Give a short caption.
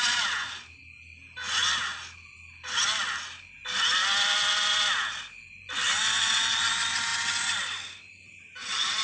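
Twin 260-size brushed electric motors, one on each axle of an MN90 RC truck, running in repeated short bursts of throttle. Each burst is a whine of motor and gears that rises and falls in pitch, and the last few bursts are longer. A handful of sharp clicks come first.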